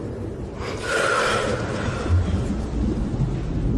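A person drawing one deep breath in, about a second in, to hold it for a breath-holding game, over a low steady rumble.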